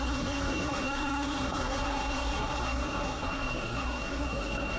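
Steady hum of a warehouse made of several level tones, with a few faint crackles of dry cured tobacco leaves being handled.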